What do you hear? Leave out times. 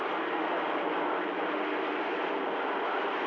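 Steady rumbling noise of a train running, heard over a CB radio receiver, with faint steady tones under the noise.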